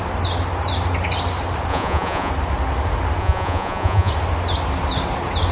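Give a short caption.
Woodland songbirds singing.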